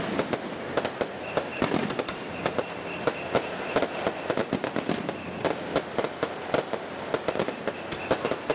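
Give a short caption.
Fireworks barrage: aerial shells bursting overhead over a continuous crackle, with many sharp bangs in quick succession and no let-up.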